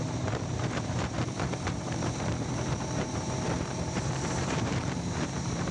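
Motorcycle engine running hard at highway speed, about 110 km/h and climbing, with wind buffeting the microphone.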